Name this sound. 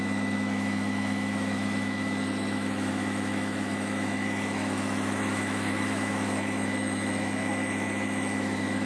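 fire truck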